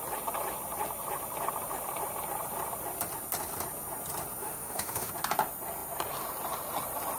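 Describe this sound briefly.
Small steel balls rolling and clattering along the plastic rails of a Bandai Spacewarp marble roller coaster: a continuous rolling rumble with scattered sharp clicks.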